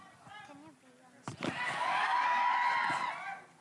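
A sharp thump about one and a half seconds in, then about two seconds of loud shouting and cheering from many voices at once, fading out near the end.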